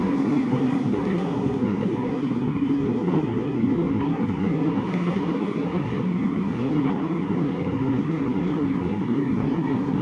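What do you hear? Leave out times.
Heavy diesel engine running steadily.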